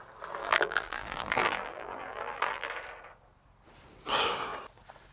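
Clicks, knocks and scraping as a metal roof-rack mounting bracket is handled and fitted over bolts through a car roof, with a louder scrape about four seconds in and a few sharp clicks near the end.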